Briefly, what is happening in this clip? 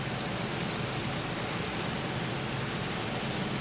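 Model freight trains rolling along the layout's track: a steady rushing rumble of many wheels on rails, with a faint low hum underneath.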